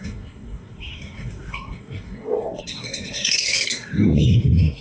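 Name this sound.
lovebird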